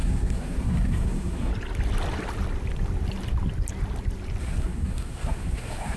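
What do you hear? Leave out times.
Wind buffeting the microphone: a gusty low rumble.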